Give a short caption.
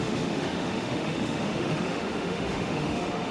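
São Paulo Metro train pulling out of the platform: a steady hum from the standing train gives way to a growing rumble of wheels and motors as it accelerates away.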